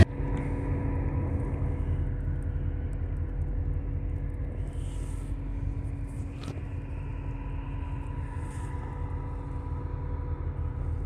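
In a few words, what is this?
diesel locomotive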